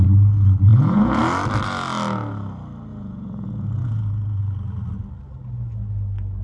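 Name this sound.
car engine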